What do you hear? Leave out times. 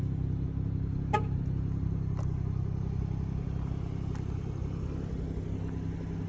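A 2019 BMW 440i Gran Coupe's B58 turbocharged inline-six idling steadily.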